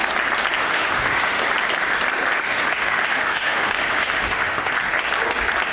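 Audience applauding steadily, welcoming a comedian to the stage.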